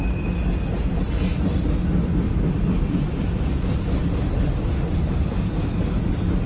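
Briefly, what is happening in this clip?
CSX freight train rolling past a grade crossing, its cars' wheels making a steady low rumble on the rails, heard from inside a car.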